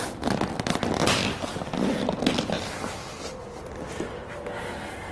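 Miata convertible top boot being pulled and tucked into place by hand: the cover rubs and scrapes, with two sharp clicks in the first half, then quieter handling near the end.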